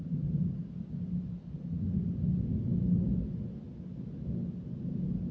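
A roll of thunder: a low rumble that starts suddenly, swells in waves and slowly eases off near the end.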